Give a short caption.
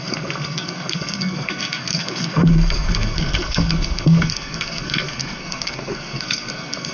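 Underwater sound picked up through a GoPro's waterproof housing: a steady crackle of small clicks with occasional muffled knocks.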